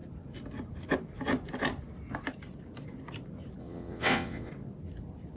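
Steady high chirring of insects, with a few light knocks of wooden transom planks being handled and fitted by hand, the loudest a single sharp knock about four seconds in.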